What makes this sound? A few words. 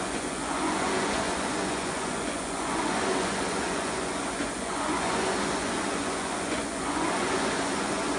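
rowing machine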